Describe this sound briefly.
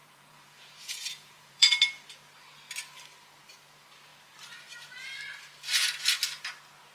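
Corn fritters sizzling in hot oil in a cast-iron skillet.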